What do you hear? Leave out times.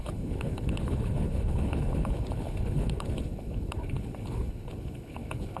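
Mountain bike rolling down a dirt singletrack, recorded by a camera on the rider: a rumble of tyres and wind on the microphone, with constant sharp rattling clicks from the bike and camera mount jolting over bumps.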